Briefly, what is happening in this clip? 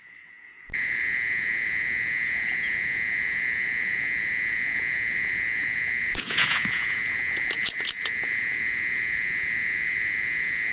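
Crickets chirring steadily.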